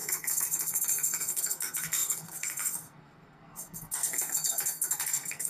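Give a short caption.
Two metal spatulas rapidly chopping and scraping ice cream mix on a frozen steel cold plate while making rolled ice cream. The metallic clatter comes in four bursts with short pauses between them.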